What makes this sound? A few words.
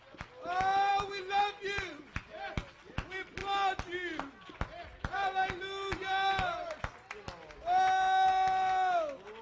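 hand clapping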